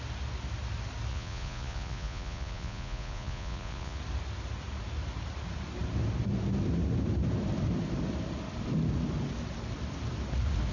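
Steady rain falling through a leafy tree canopy. About halfway through, a low roll of thunder builds and rumbles, then swells again near the end.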